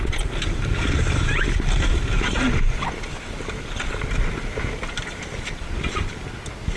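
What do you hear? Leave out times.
Wind buffeting the microphone and water against the hull of a wooden Scorpion sailing dinghy, with rustling and knocks of gear and clothing.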